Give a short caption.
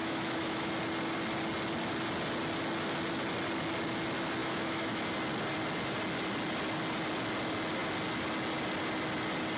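Bix3 foam FPV plane's electric motor and propeller running in flight, a steady whine over a rush of air noise, picked up by the onboard camera.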